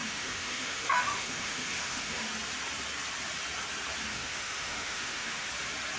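A steel bowl clinks once against the rim of a steel karahi about a second in, a short ringing metallic note, over a steady hiss.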